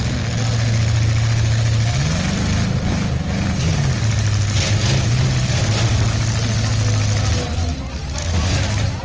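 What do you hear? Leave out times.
Engines of full-size demolition derby cars running loudly, their pitch rising and falling as they are revved.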